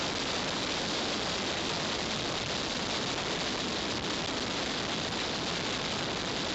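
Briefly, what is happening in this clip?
Loud, steady rush of wind on the microphone with a vehicle running underneath, unchanging throughout, as when recording from a moving vehicle.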